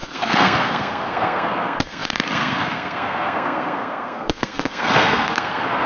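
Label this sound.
firework battery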